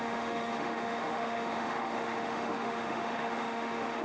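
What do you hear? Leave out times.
JR East E531 series electric train running at a steady speed, heard from inside its motor car MoHa E530-7. A steady hum at an unchanging pitch sits over the rolling rumble of wheels on rail, with a few sharp clicks.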